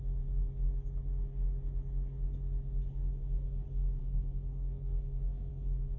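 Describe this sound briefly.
Diesel train engine idling, heard from inside the carriage: a steady low rumble with a constant hum.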